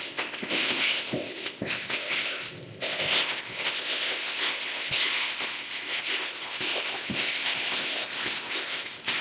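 Aluminium foil crinkling and crumpling as hands fold and press it tightly around a joint of meat, a steady crackly rustle with a brief lull about two and a half seconds in.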